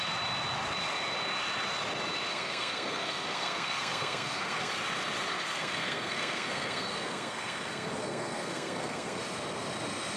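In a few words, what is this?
jet engine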